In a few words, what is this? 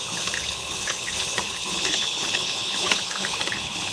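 coffee maker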